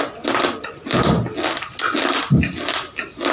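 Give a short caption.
Crispy fried chicken being bitten and chewed.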